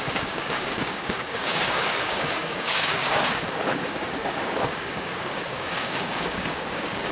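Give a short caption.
Fabric rustling and a few sharp swishes as a cloth is handled and shaken out, over a steady background hiss.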